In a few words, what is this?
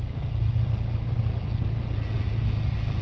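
motorcycle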